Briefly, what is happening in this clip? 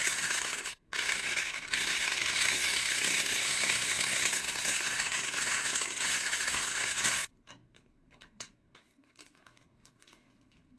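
A small brushed DC motor driving a spur-gear reduction runs off a 12 V car battery, its gears meshing loudly.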